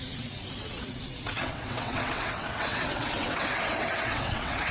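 Steady hissing with a sharp click about one and a half seconds in, after which the hiss turns rougher and uneven.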